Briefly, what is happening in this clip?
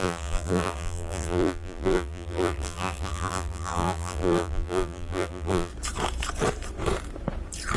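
Hard amber crystal candy, which looks like rock sugar, being bitten and crunched in the mouth, picked up close.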